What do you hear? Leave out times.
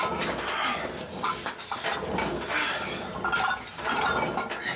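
Metal clinking and clanking from a cable row machine, its handle and weight plates knocking irregularly through repeated pulls.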